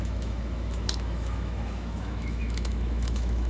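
Cats chewing raw tilapia, a few scattered wet crunching clicks, over a steady low hum.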